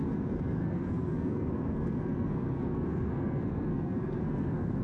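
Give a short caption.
Steady in-flight cabin noise inside a Boeing 737 MAX 8 airliner: a constant low rush of air and the CFM LEAP-1B engines, with a faint steady hum riding on top.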